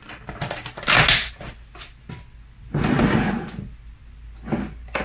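Kitchen containers and a plastic package handled on a countertop: scattered clicks and knocks, a sharper knock just over half a second in, and about a second of rustling starting about two and a half seconds in.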